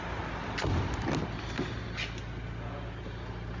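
A car door on a Mercedes-AMG GLC 43 shutting with a thump about a second in, followed by a few sharper clicks of a door handle and latch as the next door is opened.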